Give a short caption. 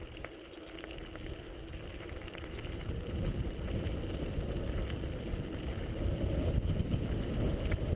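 Wind rumbling on a GoPro HD camera's microphone, with the tyres of a mountain bike rolling over a gravel track as it rides downhill.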